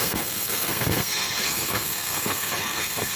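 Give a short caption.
Gas welding torch hissing steadily as a broken part on a motorcycle is welded with filler rod, with a few sharp clicks scattered through it.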